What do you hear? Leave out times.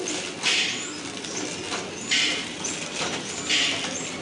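Tabletop flow wrap machine running through its packing cycle.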